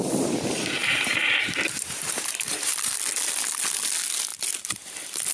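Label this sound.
plastic wrapper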